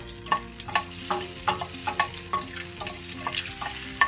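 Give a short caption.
Cumin seeds sizzling in hot oil in a stainless steel kadai, with a steady hiss, while a metal spoon stirs them, clicking and scraping against the pan many times. This is the tempering stage, with the cumin frying until it turns brown.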